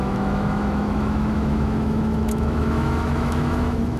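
Dodge Viper's V10 engine pulling steadily under load on a race track, its pitch rising slowly as the car accelerates, heard from inside the cabin.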